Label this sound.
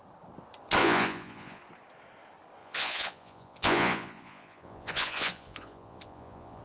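shotgun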